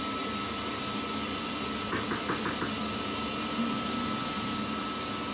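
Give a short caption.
Steady hum of kitchen equipment with a thin high whine.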